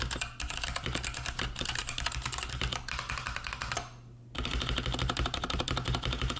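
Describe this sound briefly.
Typing on a Durgod Hades 68 mechanical keyboard with Kailh Box Brown tactile switches in an anodized aluminium case: a rapid run of key clacks, broken by two short pauses.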